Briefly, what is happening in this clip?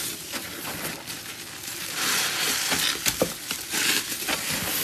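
Gloved hands repeatedly squeezing and kneading grout sponges loaded with a thick, foamy paste of pine cleaner and Comet cleanser.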